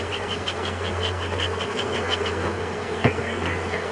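Honey bees buzzing steadily over an open hive. Over it come a rapid, even run of high chirps through the first two and a half seconds, a single click about three seconds in, and then a few short falling chirps near the end.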